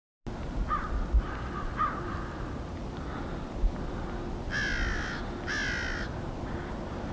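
American crows cawing in the distance: two faint calls, then two louder harsh caws about a second apart in the middle. Two brief low thumps come before them.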